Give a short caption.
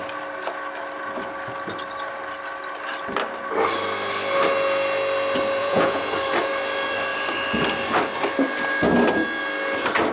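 Homemade firewood processor running, its electric drive humming steadily with scattered knocks of wood on steel.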